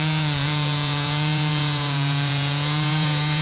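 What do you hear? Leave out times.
Small engine running at a high, steady speed.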